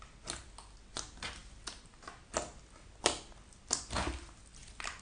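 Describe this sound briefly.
Glossy slime being squeezed, folded and stretched by hand, giving a dense run of small crackles and pops.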